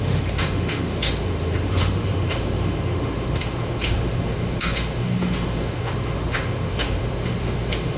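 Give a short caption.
Close-miked chewing of a mouthful of food with the mouth closed, with wet mouth clicks and smacks scattered throughout.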